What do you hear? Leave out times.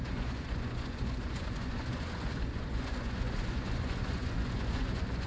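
Rain falling on the roof and glass of a moving Chevrolet Spark, heard from inside the cabin over the steady low hum of its engine and tyres.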